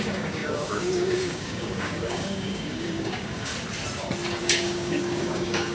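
A quiet room with a few sharp clicks, then, about two-thirds of the way in, a faint steady held note begins as a recording of a four-part barbershop tag starts playing from a laptop.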